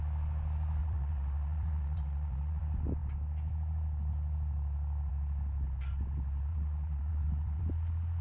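An engine running steadily at a constant speed, a low even hum with no change in pitch.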